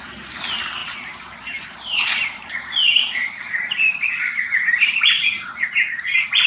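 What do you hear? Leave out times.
Birds chirping and singing.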